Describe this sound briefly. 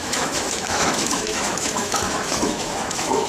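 Hoofbeats of a horse cantering on the dirt footing of an indoor riding arena, a run of soft irregular thuds, with faint indistinct voices now and then.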